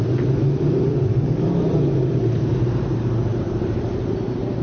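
Steady low rumble of city street noise with an unbroken low drone.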